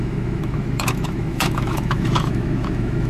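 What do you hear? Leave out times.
Ceramic teacup saucers clinking and scraping against each other as they are picked up and turned over, in three brief clusters of sharp clinks.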